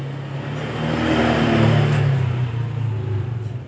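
A motor vehicle's engine noise swelling to a peak about two seconds in and fading again, like a vehicle passing, over a low steady hum.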